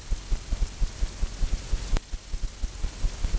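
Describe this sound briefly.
Paintbrush tapping and stroking against a stretched canvas while blending the paint of a wave.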